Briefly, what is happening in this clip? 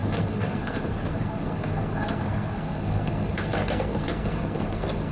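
Screwdriver working on the screws and small parts of an opened Sony CFS-W600 cassette deck mechanism: scattered small clicks and ticks of metal on metal and plastic, coming in short clusters, over a faint steady hum.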